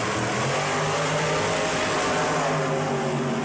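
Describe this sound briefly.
Two drag-race cars, one a first-generation Chevrolet Camaro, launching off the line and accelerating hard down the strip, their V8 engines rising in pitch and fading as they pull away.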